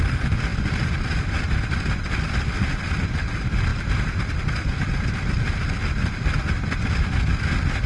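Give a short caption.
Honda NC700X motorcycle's parallel-twin engine running steadily at cruising speed, mixed with the steady rush of wind over the camera.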